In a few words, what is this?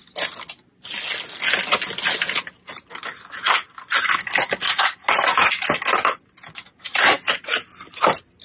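plastic packaging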